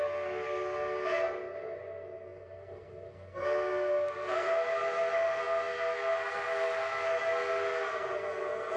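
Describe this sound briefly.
Steam locomotive chime whistles blowing a series of blasts.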